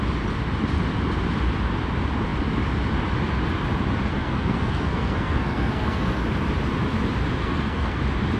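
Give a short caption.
Steady rumble of a freight train rolling through a grade crossing.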